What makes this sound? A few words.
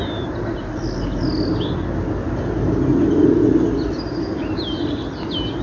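freight train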